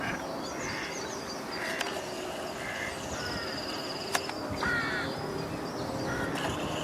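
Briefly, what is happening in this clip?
Several wild birds calling and singing.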